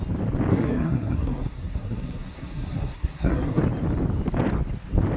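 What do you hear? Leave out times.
Sheep bleating several times over a steady low rumble.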